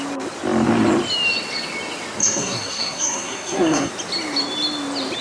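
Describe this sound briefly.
Rhinoceros calling.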